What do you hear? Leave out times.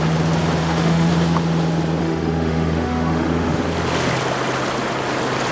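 Hunt Yachts powerboat running at speed through choppy water: a steady engine drone under the rush of the hull and waves.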